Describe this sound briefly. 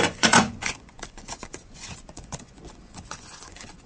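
Handling noise.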